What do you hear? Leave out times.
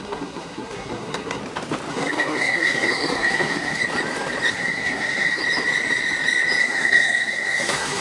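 Wooden roller coaster train running over its wooden track: a continuous rumble and rattle of the wheels, with a high, steady squeal from the wheels in two long stretches.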